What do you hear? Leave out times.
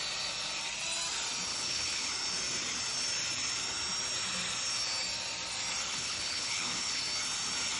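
Cordless drill spinning a round scrub brush against a chair's fabric upholstery: the drill motor running steadily while the bristles scrub over the fabric.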